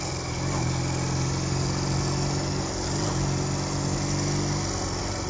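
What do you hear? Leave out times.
Cruiser motorcycle engine running at low speed as the bike rolls slowly, the engine note rising and easing gently a few times.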